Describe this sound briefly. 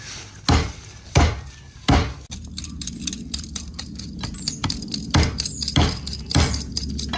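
Meat cleaver chopping pig trotters through the bone on a round wooden chopping block.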